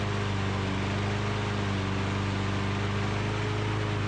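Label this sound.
lawn mower engine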